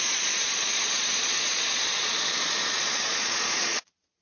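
Hot-air blower running steadily, a loud even rush of air with a faint steady hum, shrinking heat-shrink tubing; it cuts off suddenly about four seconds in.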